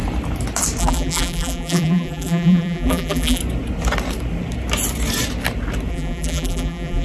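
Crinkling and crackling of a plastic dipping-sauce cup being handled and its peel-off lid pulled open, with scattered small clicks and taps.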